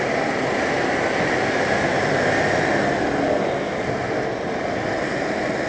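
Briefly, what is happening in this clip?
Steady traffic noise heard while riding close behind a tour bus: engine hum with tyre and wind rush, even throughout.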